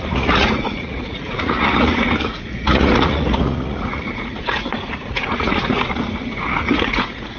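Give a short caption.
Mountain bike riding fast down dirt singletrack.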